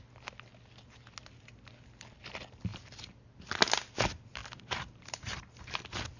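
Soft, fluffy white slime being stretched, pressed and squished by hand, giving off scattered small crackles and pops. The crackles are thickest and loudest about three and a half to four and a half seconds in.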